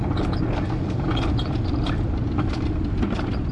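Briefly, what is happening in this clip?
Alpine coaster sled rolling fast down its tubular steel rails: a steady rumble from the wheels, with frequent sharp clicks and knocks as they cross rail joints and supports.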